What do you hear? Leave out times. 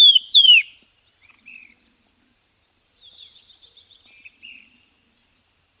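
A songbird singing.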